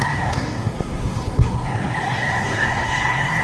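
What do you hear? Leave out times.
Roosters crowing, long drawn-out calls overlapping one another.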